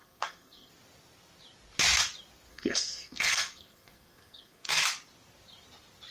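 Three sharp cracks from a 3D-printed Colt 1911-style prop pistol's firing mechanism, about a second and a half apart, with a few small clicks of the action before them.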